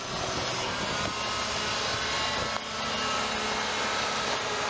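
Automated side-loader garbage truck's diesel engine running as the truck pulls up close, with a steady whine over it.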